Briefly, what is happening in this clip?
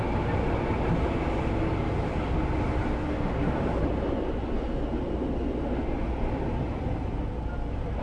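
Seibu 2000 series electric train running, heard from inside the passenger car: a steady rumble of wheels and running gear.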